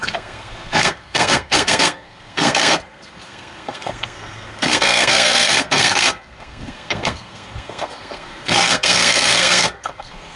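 Cordless impact driver hammering on a nut in repeated bursts: several short bursts, then a longer run about four and a half seconds in and another about eight and a half seconds in. He is trying to break loose a stubborn nut on the mower deck's belt stud.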